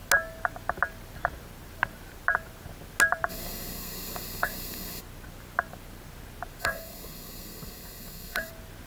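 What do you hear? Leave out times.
Raindrops striking a waterproof action-camera housing: irregular sharp plinks, each with a brief ringing tone, some coming in quick clusters, over a faint steady low background.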